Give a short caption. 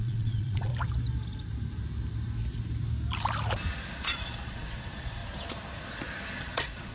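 A steady low hum.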